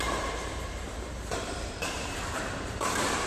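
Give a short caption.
Badminton rackets striking a shuttlecock during a doubles rally.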